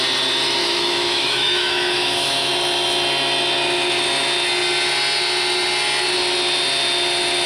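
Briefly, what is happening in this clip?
Stihl BG 86 leaf blower's two-stroke engine being test-run.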